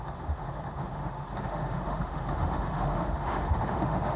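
Heavy rain drumming on a car's roof and windscreen, heard from inside the cabin, growing slightly louder.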